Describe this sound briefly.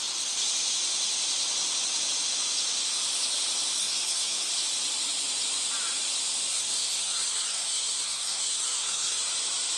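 Steady high-pitched chorus of summer cicadas.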